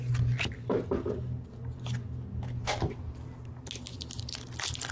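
Wrapper of an SPX hockey card pack crinkling and tearing as it is opened. Scattered crackles at first, then a dense, louder burst of crinkling from about four seconds in.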